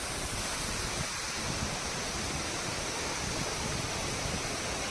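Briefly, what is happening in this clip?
Waterfall pouring down a rock face into a rocky stream.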